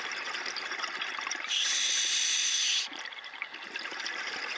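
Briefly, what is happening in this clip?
A scuba diver breathing through an open-circuit regulator underwater.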